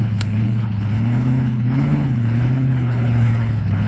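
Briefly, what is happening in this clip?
Off-road 4x4 vehicle's engine revving hard under load, its pitch rising and falling over and over.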